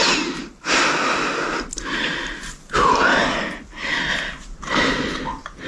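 A man breathing heavily, about one breath a second, the first breath the loudest.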